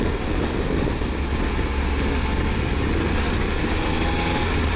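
Triumph Tiger 1200's three-cylinder engine running at a steady cruise, with wind rumbling over the helmet-mounted microphone.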